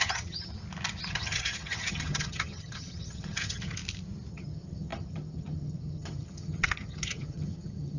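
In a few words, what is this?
cat food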